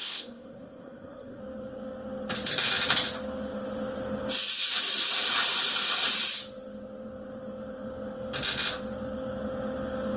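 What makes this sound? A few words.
MIG welder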